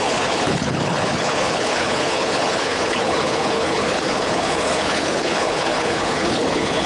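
Steady outdoor street noise, dense and unbroken, with a single short bang about half a second in.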